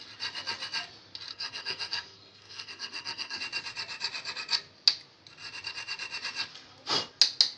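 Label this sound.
metal file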